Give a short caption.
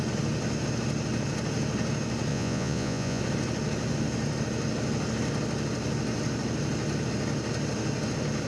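Steady engine drone and road noise heard from inside a truck's cab while cruising on a highway.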